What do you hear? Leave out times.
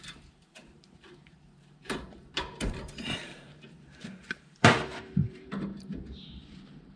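Irregular metal clanks, knocks and rattles of hand tools and parts being handled during work on a truck.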